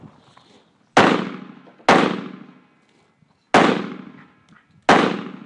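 Four rifle shots fired from a barricade during a practical rifle stage: two about a second apart, a pause of over a second, then two more. Each shot is a sharp crack with a ringing echo that dies away over most of a second.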